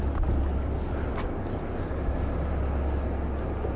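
Steady low rumble aboard a small boat at sea, with a few faint ticks.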